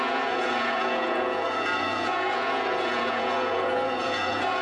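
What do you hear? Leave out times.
Church bells ringing in a continuous peal, many bell strokes overlapping and ringing together.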